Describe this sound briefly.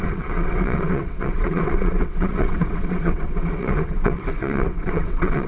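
Water rushing along the hull of a 12 ft Cherub skiff sailing fast downwind, with wind buffeting a GoPro's microphone. A loud, continuous, muffled rushing and rumble.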